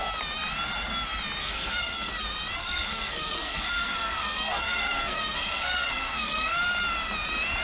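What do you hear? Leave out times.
Magnorail drive motor and its gearing running with a steady whine whose pitch wavers up and down in a slow, even cycle. This is a persistent noise that wrapping the motor in cloth, packing foam around the motor and cogs, and oiling the motor with WD-40 have not cured.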